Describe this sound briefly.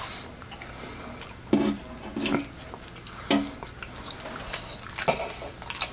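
Close-miked eating sounds of a person chewing a soft flour-tortilla pork-chop taco: wet chewing, lip smacks and finger-licking, with many short sharp mouth clicks.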